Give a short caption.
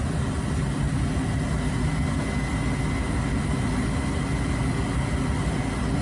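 Crane truck's engine running steadily at idle, an even low rumble, while the boom holds a drywall load aloft.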